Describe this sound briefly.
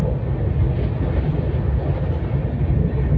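Steady deep rumble of the 12393 Sampoorna Kranti Express running at high speed, its wheels on the rails heard from inside the passenger coach.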